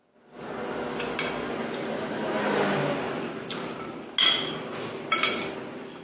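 Metal spoon clinking sharply against a ceramic soup bowl three times, the loudest about halfway through, over several seconds of noisy eating sounds.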